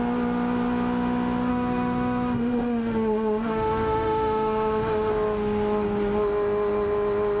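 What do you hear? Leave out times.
Renault Clio Cup X85 race car's four-cylinder engine pulling hard under full throttle, heard from inside the stripped cabin.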